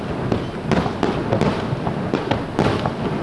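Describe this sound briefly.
Fireworks display.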